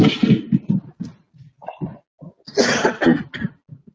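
A person coughing twice: one harsh burst at the start and another near three seconds in.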